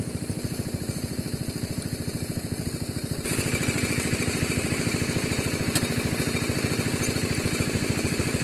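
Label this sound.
engine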